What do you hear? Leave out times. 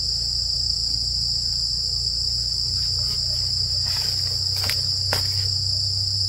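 Steady high-pitched chorus of insects, with a few faint clicks and knocks now and then.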